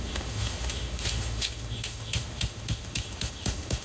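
Pestle pounding in a stone mortar while sambal is ground: sharp, even knocks about three to four a second, starting about a second in.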